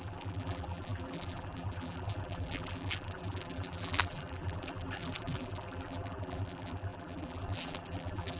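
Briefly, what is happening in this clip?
Bubble wrap crinkling and crackling as it is pulled off a boxed smartphone.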